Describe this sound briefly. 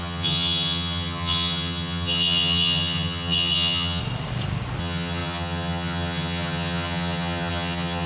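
Steady low mechanical rumble.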